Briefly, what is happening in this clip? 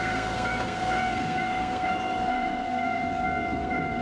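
Japanese railway level crossing's warning bell ringing continuously in a rapid repeating pattern.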